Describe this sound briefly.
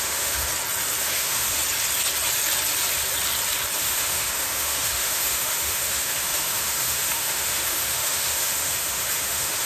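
Apple slices sizzling steadily as they caramelise in a frying pan.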